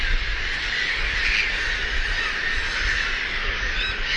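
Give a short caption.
Gulls calling.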